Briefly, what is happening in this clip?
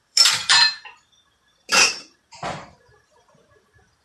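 Stainless steel cookware clinking and clattering: a lid being put on a soup pot and utensils set down on the stove, about six sharp knocks.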